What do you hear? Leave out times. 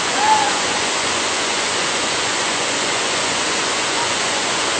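Steady rush of falling water from Amicalola Falls.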